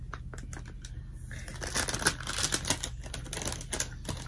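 Hard tamarind candy being bitten and cracked between the teeth: a run of sharp crackling clicks, thickest and loudest in the middle.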